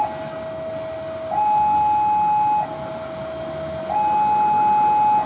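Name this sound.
crossing alarm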